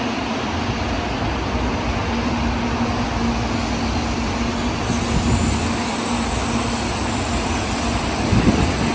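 Shinkansen high-speed train running, a loud steady rushing roar with a low hum under it and a brief knock about eight and a half seconds in.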